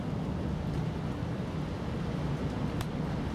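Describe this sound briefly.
Steady rain falling, a constant even patter of drops.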